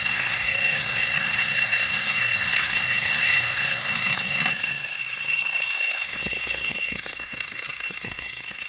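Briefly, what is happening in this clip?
Antique brass carriage clock's alarm bell ringing: it starts suddenly and rings on steadily.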